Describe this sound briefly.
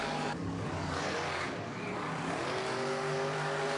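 Monster truck supercharged V8 engines running and revving during racing, loud and continuous. The engine pitch climbs and falls repeatedly as the throttle changes.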